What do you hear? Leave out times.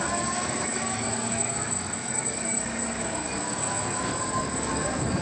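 Spinning-disc thrill ride in motion: a steady mechanical rumble with a constant high whine and slowly sliding squealing tones from its running gear.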